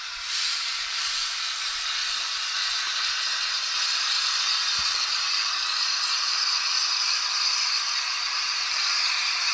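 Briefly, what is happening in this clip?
Steam hissing from a small Bagnall 0-4-0 saddle-tank steam locomotive.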